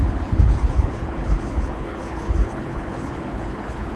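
Marker pen writing on a whiteboard: a few short spells of light scratchy strokes as figures and letters are written.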